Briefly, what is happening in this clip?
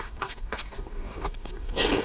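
Close-miked eating sounds from a lapel microphone: a woman chewing and smacking on spoonfuls of rice in broth.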